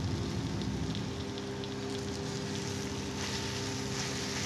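Boiled potato and spice mixture sizzling in hot oil in an aluminium kadai, with a metal turner scraping and clicking against the pan as it is stirred.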